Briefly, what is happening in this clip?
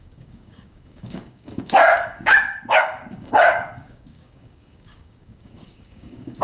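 Small long-haired dachshund barking in excited play while chasing a laser-pointer dot. There is a quick run of four barks.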